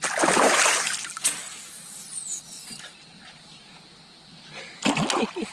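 A hooked bass thrashing at the surface right beside the boat: one loud splash lasting about a second near the start.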